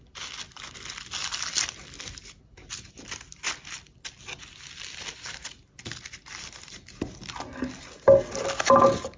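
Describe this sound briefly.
Tissue paper rustling and crinkling as it is handled and folded by hand, in scattered bursts.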